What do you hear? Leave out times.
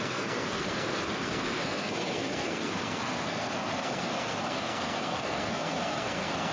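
Small mountain waterfall pouring down over rock slabs, a steady rush of falling water.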